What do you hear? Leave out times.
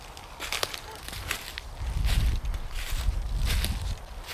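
Footsteps through dry leaf litter, with scattered short crackles and crunches.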